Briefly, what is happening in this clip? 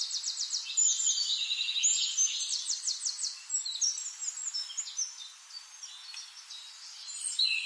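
Birdsong: high chirps and quick trills in irregular bursts.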